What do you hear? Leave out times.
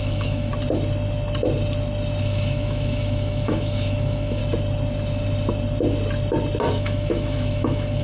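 Metal spoon scraping and knocking against a stainless steel pot as thick milk pudding is spooned out into a glass baking dish: irregular sharp clicks in two bursts with a quieter stretch between, over a steady low hum.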